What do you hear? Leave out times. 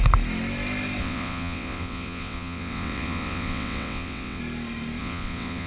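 Can-Am 500XT ATV's V-twin engine running under load, its pitch rising and falling with the throttle again and again. Several sharp knocks cut through it.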